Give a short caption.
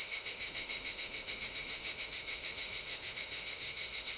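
Cricket chirping: a loud, high, rapidly pulsing trill.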